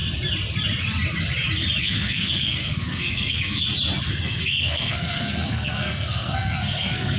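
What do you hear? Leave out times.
Morning birdsong: several birds chirping in repeated short trills, over a steady high-pitched hum.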